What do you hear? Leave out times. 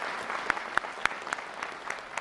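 Audience and band applauding.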